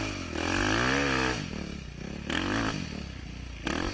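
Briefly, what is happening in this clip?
Dirt bike engine revving up and dropping back over and over as the rider works the throttle on a rough trail. Knocks and rattles from the bike jolting over the ruts are mixed in.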